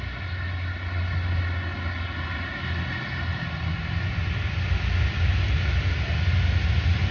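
Diesel locomotive engine running, heard from a distance as a steady low drone with a higher whine over it, growing slightly louder toward the end.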